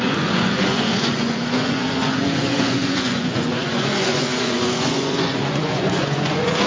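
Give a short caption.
Several Ford Granada banger racing cars' engines revving as they race, the pitch repeatedly climbing and dropping as the cars accelerate and lift off, with more than one engine heard at once.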